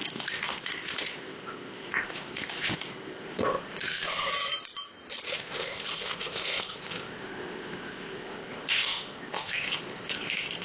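Baking prep sounds in quick succession: a butter wrapper crinkling, chocolate chips and a silicone spatula clicking and clinking against a glass bowl, and brown sugar poured into a glass bowl near the end.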